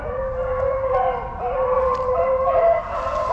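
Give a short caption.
Pack of beagles baying, several dogs at once in long, overlapping howls.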